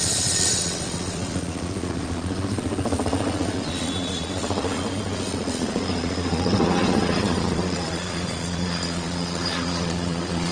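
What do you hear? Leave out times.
City traffic noise with a steady low engine hum.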